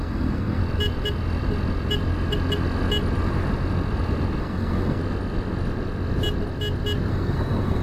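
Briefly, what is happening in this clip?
Hero Splendor motorcycle running steadily at road speed.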